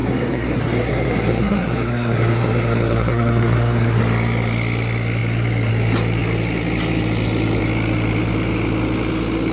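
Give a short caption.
Diesel engine of a JCB 3DX backhoe loader running steadily under hydraulic load as the backhoe arm digs gravel.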